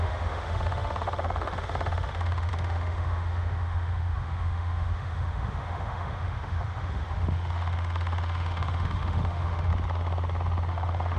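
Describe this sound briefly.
Twin-engine Eurocopter AS-532U2 Cougar Mk.II military helicopter hovering low over an underslung load, its main rotor beating steadily and deeply over a dense, even engine and rotor noise.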